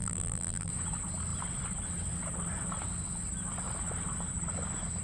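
Steady high-pitched insect drone, like a field of crickets, with a low steady rumble underneath and scattered faint ticks and rustles.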